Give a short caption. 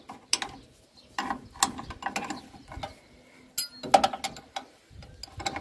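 A wrench tightening bolts on the mount that holds a John Deere 346 baler's hydraulic oil pump: irregular metal clicks and clanks.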